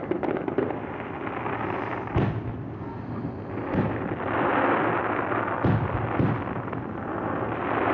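Aerial fireworks display going off in quick succession: a continuous run of booms from bursting shells, with sharp bangs about two seconds in and several more through the second half.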